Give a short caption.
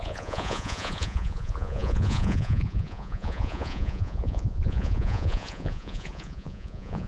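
Water splashing and sloshing around a fishing kayak, with wind buffeting the microphone in a low rumble.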